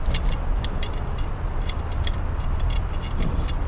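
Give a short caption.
Small metal clicks and taps of an M6 nylon-insert lock nut being threaded by hand onto a bolt through a steel bracket on a transmission cooler, scattered irregularly, over a steady low background rumble.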